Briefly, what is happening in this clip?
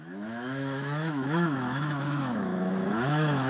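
Dirt bike engine revving up and down over and over as the rider works it up a rocky climb. It is loudest as the bike passes close by.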